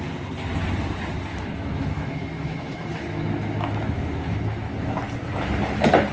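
A 1992 Chevrolet Caprice's 5-litre V8 running at low revs as the car drives slowly away over a gravel lane. There is a brief louder surge about five and a half seconds in.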